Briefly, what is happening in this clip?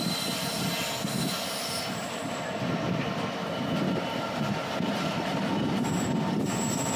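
A freight train of container flat wagons rolling past behind a Class 66 diesel locomotive, its steel wheels rumbling and clattering on the rails, with thin high-pitched wheel squeals coming and going. The sound grows gradually louder as the wagons pass.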